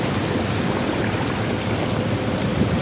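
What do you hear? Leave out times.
Muddy river in flood rushing steadily below a bridge.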